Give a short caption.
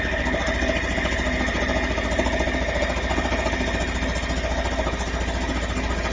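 Brother domestic sewing machine running at a steady speed, its needle stitching in a rapid, even rhythm as a folded skirt hem is fed through.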